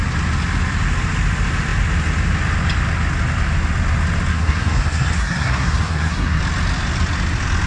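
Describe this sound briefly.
A procession of farm tractors' diesel engines running steadily as they drive slowly past in a line, a continuous low rumble.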